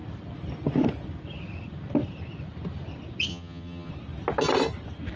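Sharp metallic clinks and knocks of a metal hand tool and hardware being handled against a plywood nest box and workbench: a few separate strikes seconds apart, then a quicker cluster near the end.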